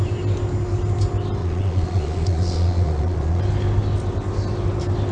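A steady low mechanical hum with a held tone, like an engine running at idle. A fainter second tone joins about one and a half seconds in.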